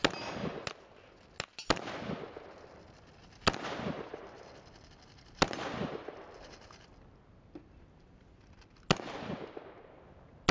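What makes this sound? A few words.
gunshot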